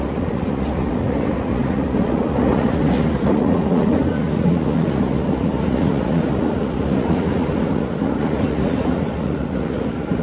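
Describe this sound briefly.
Tobu 50000 series electric train heard from inside the car, running in a tunnel and slowing for a station. A heavy wheel-and-rail rumble fades as it decelerates.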